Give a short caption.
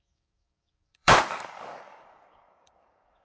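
Five .38 Special shots from a Smith & Wesson 442 J-frame snub-nose revolver firing 158-grain lead round-nose rounds.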